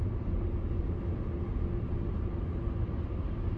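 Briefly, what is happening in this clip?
Steady road and engine rumble heard inside a car cruising at highway speed.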